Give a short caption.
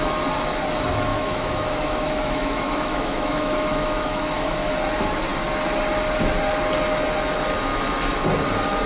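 Sharp Crown BL608 robot vacuum cleaner running on a hard tile floor in its automatic spot-clean mode: a steady suction hiss with an even motor whine, and a couple of light clicks.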